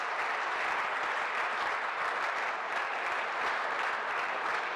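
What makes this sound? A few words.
applause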